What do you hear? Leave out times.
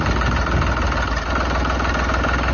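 Diesel tractor engine running steadily at a low, even pace.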